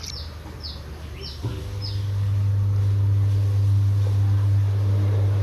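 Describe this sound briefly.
Drain water from a Samsung WA80H4000 top-loading washing machine pouring out of its corrugated drain hose into a floor drain.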